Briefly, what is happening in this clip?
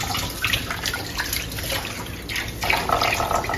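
Two small parrots bathing: a monk parakeet fluttering its wings and splashing in a shallow plate of water, and a green-cheeked conure dunking its head into a mug of water.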